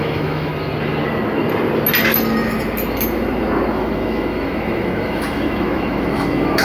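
A steady low hum runs under a few light clicks of a steel fork against a china plate as food is cut and picked up, a small cluster about two seconds in and one more near the end.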